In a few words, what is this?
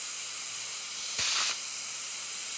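dental handpiece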